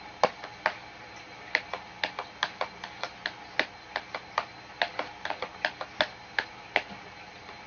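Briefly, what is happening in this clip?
A fork clicking against a clear plastic bowl while stirring a shaving-cream slime mixture.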